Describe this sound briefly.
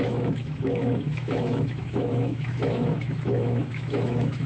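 Top-load washing machine agitating a load of towels in soapy water.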